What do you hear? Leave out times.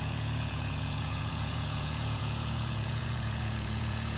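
Oliver 77 and Farmall 350 tractor engines running together under heavy load, pulling a sled as a team on one bar.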